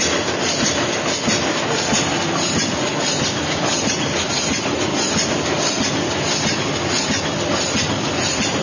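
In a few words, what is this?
printing press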